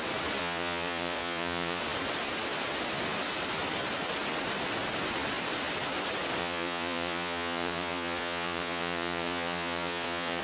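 Steady rush of running water, an even, unbroken hiss.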